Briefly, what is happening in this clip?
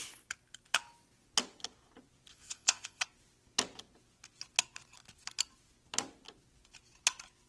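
AA batteries being pried out of a LEGO EV3 brick's plastic battery compartment and set down on a wooden table: irregular sharp clicks and clacks of metal-cased cells against plastic and wood.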